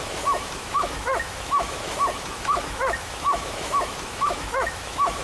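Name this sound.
dog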